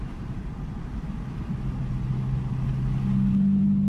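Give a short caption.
Lexus IS200's 1G-FE straight-six pulling the car on the road, heard from inside the cabin, running on a freshly fitted Speeduino standalone ECU during initial street tuning.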